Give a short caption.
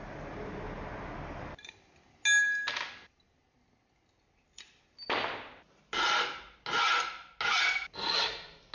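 A utility knife blade scores lines into a brass bar along a steel ruler, in a run of separate scraping strokes.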